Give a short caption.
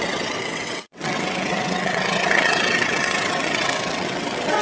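Battery-powered toy trains running on plastic track with a steady motor hum.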